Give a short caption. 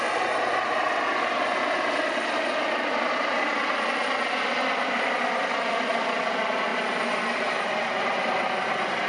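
Eurocopter EC135 air-ambulance helicopter lifting off and departing.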